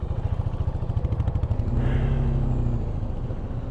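Motorcycle engine running with a rapid low thudding beat as the bike rides along a rough, stony gravel track. About halfway through a steadier engine tone briefly comes in on top.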